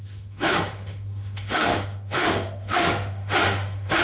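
Silent Scott's Deluxe reel mower being backlapped: the hand-turned reel blades scrape against the bed knife through lapping compound, about six rhythmic scrapes starting just after half a second in, one each time a blade sweeps the bed knife. The scraping is heavy enough that the owner doubts a sharp reel should scrape this much and means to adjust the bed knife. A steady low hum runs underneath.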